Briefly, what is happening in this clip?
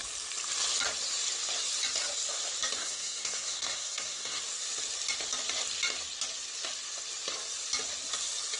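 Diced raw chicken and chopped onion sizzling in hot oil in a metal pot, stirred with a metal spoon that clicks and scrapes against the pot many times over the steady sizzle.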